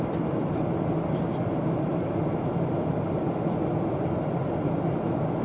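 Steady cabin noise inside a Boeing 737 airliner in flight: an even low drone that holds the same level throughout.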